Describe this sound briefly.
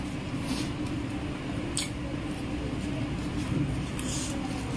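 Close-up wet chewing and lip smacks from eating rice with chicken liver and gizzard by hand, with a handful of short sharp wet clicks scattered through.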